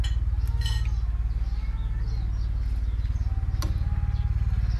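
Spoon and chopsticks clinking a few times against a ceramic noodle bowl while the noodles are stirred, over the steady low rumble of an idling engine.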